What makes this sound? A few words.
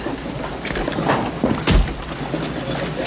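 footsteps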